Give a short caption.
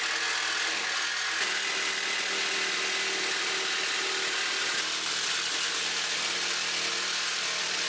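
Electric jigsaw cutting a circular hole in a washing machine's sheet-metal side panel, a steady harsh cutting sound.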